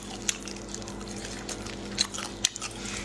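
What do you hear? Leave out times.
Close-miked eating of cooked shellfish in sauce: wet chewing, sucking and sharp clicks as the meat is pulled from the shells and eaten. A steady low hum runs underneath.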